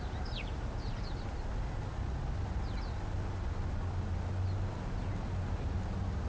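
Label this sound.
outdoor ambience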